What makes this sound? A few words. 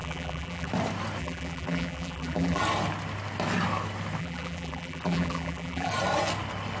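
stirring pot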